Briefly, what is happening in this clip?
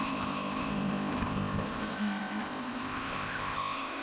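Yamaha R1 sport bike's inline-four engine at racing speed, heard onboard: revs fall as it slows for corners and rise again as it accelerates out, with a few gear changes, over a constant rush of noise.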